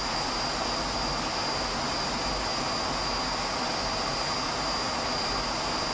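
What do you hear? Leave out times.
Steady in-flight noise on a Boeing 737-700 flight deck.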